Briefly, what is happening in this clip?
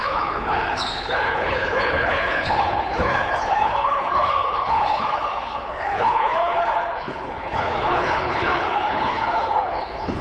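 A basketball bouncing on a hardwood gym floor during play, with many short thuds, mixed with shouting and calling voices of players, coaches and spectators, all echoing in a large gymnasium.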